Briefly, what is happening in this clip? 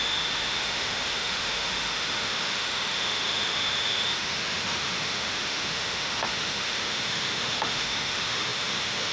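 Steady rushing of water. A thin, high, steady tone sits over it and shifts in pitch a few times. A few short, sharp clicks are heard.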